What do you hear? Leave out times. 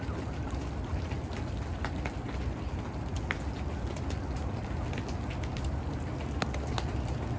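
Outdoor ambience in a light wet snowfall: a steady low rumble of wind with scattered sharp ticks of wet snow and drops landing on surfaces.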